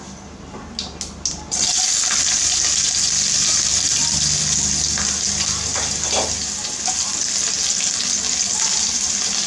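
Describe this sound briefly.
Chopped onions hitting hot oil in a kadai.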